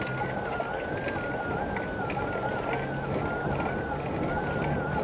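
Bicycle riding along a paved street: steady rolling and rattling noise from the moving bike. A few sharp knocks come near the start and about a second in. A thin high whine runs underneath, wavering slightly in pitch.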